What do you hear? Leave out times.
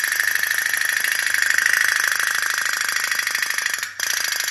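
Candle-heated tin pop-pop boat's steam engine running with a steady, fast putt-putt rattle.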